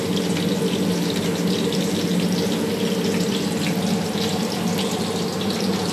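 Vegetable pieces deep-frying in a wide pan of hot oil, a steady crackling sizzle, over a steady low hum.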